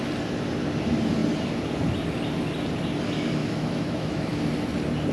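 Steady low drone of a distant motor, with a few faint bird chirps over it.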